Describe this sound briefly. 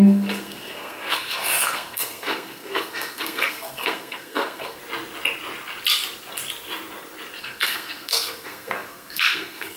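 Close-up chewing of a crispy fried chicken burger: a steady stream of small crunching clicks as it is bitten and eaten.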